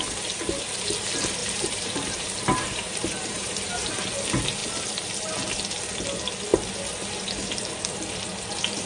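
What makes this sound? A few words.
frying food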